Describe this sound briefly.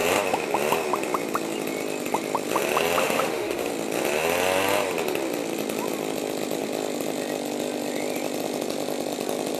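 A small two-stroke engine revving.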